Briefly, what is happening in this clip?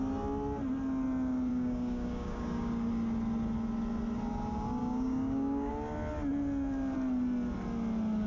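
Sport motorcycle engine heard from on board, running hard at track speed.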